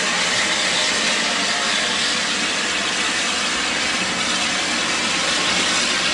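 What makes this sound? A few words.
steam locomotive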